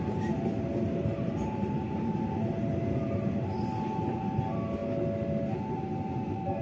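Passenger train coaches rolling past on the rails with a steady low rumble of wheels. Over it, a level-crossing warning alarm plays a falling run of chime notes that starts over about every two seconds.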